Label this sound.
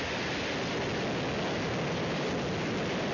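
wind noise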